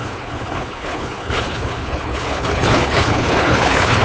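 Tram running along the street, heard from inside the passenger cabin: a steady low rumble of wheels and motors with a few short knocks and rattles. It grows louder about two and a half seconds in.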